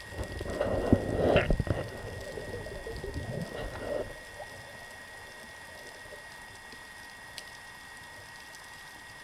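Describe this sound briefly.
Heard underwater: a steady hiss with scattered sharp clicks and crackles and a faint steady high tone.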